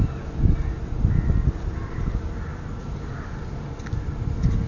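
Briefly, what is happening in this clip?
Outdoor background with birds calling and a few low thumps.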